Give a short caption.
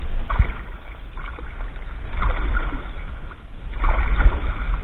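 Wooden Greenland paddle strokes in the water beside a sea kayak.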